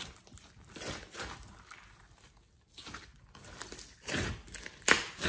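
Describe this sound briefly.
Hands squeezing, kneading and stretching a large lump of glossy slime, giving irregular wet squelches and crackles, with two short pauses in the handling.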